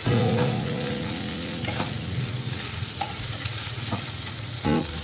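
Onion and garlic paste sizzling in oil in a non-stick frying pan while a wooden spatula stirs and scrapes it, with a few sharp knocks of the spatula against the pan. The paste is still raw, being fried until golden. A steady low hum runs underneath.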